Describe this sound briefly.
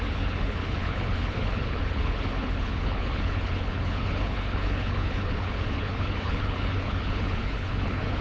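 Cessna 152's Lycoming four-cylinder engine and propeller droning steadily in cruise flight, heard inside the cockpit with the rush of airflow over the cabin.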